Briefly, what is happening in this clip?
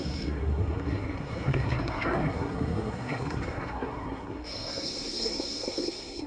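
Scuba diver breathing through a regulator underwater.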